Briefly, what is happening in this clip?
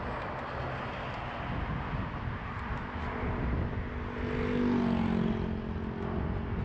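Steady rushing wind and road noise from riding a bicycle, with a motor vehicle passing close by.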